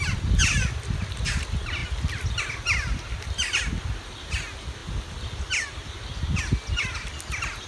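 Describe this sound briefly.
Birds calling.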